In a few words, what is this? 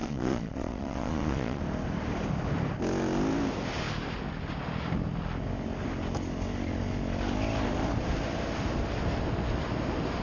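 dirt bike engine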